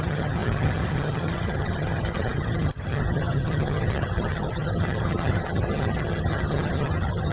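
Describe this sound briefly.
Truck-mounted crane's engine running steadily close by, a dense low rumble.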